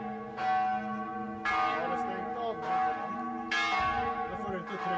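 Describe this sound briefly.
Two church bells swinging and ringing together in a test ring: a great bell recast in 1766 and a small bell cast in 1665, tuned G and G-sharp.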